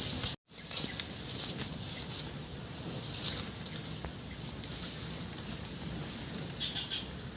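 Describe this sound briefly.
A steady high-pitched chorus of insects, with scattered faint clicks.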